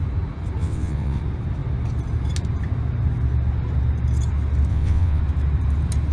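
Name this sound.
soil packing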